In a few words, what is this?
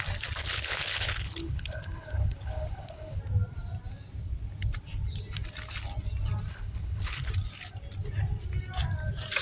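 rooster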